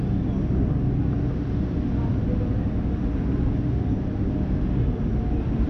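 Steady low rumble of outdoor city noise, with a few faint steady hums running through it.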